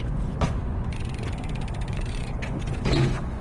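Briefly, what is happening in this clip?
Rear hub ratchet of a BMX bike ticking rapidly as the bike coasts on concrete, in two stretches.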